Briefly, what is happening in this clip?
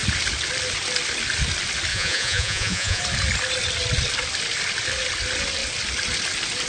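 Small garden-pond waterfall trickling steadily over stacked rocks into the pond.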